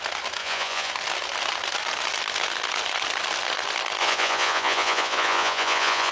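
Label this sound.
dragster engine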